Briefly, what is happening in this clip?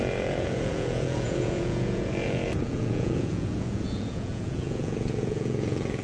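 Road traffic: motor vehicle engines running close by in a steady din.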